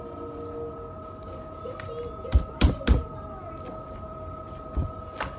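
Green glitter slime being worked by hand on a wooden tabletop, giving a series of sharp pops and taps. The loudest three come close together about two and a half seconds in, with a few more later, over a faint steady hum.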